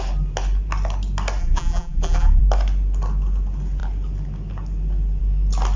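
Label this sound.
utensil on container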